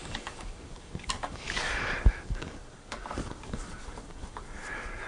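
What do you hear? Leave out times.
Light, scattered metal clicks and taps of a small hand tool working at the bottom fitting of a mobility scooter's tiller adjustment strut.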